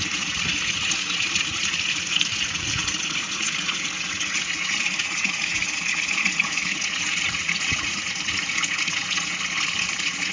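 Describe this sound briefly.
Steady splashing and bubbling of water pouring into a fish tank from an inflow pipe.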